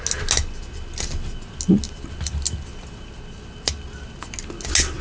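Benchmade Griptilian folding knife being opened and shut on its AXIS lock, whose springs are stiffer than usual for a Benchmade: sharp metallic clicks, one loud snap near the start and two near the end, with lighter ticks between.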